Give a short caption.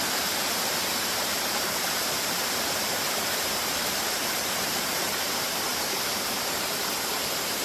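Mountain creek rushing steadily over rocks and small cascades.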